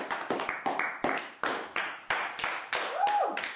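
Scattered hand claps, a few people clapping unevenly at about four claps a second. Near the end a brief high tone rises and falls over them.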